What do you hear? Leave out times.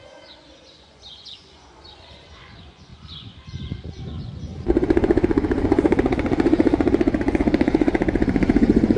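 Firefighting helicopter with a water bucket slung beneath it, flying low overhead.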